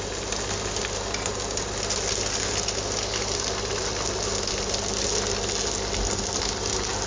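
Norwegian pancake batter frying in a pan: a steady sizzle with faint scattered crackles, over a low steady hum.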